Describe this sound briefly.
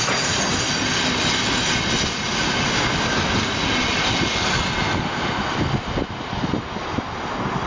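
Container flatcars of a freight train rolling past at speed: a steady rumble of steel wheels on rail with clickety-clack over the rail joints.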